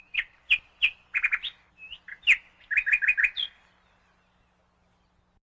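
A songbird singing: a quick run of sharp chirps and short whistled notes, about four seconds long, that stops about three and a half seconds in.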